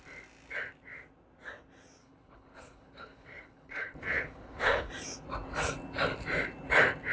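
A girl sobbing: short gasping breaths and whimpers in quick, irregular succession, growing louder about halfway through.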